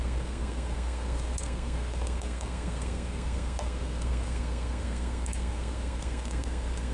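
Scattered light clicks and ticks of a precision screwdriver and small metal parts as an iPhone 6 Plus is taken apart, over a low steady hum.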